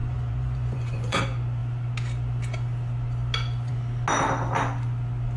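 Kitchen clatter: about half a dozen scattered clinks and knocks of dishes and utensils on the counter, the loudest about four seconds in, over a steady low hum.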